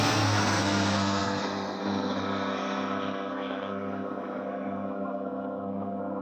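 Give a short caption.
Intercity bus passing on the highway.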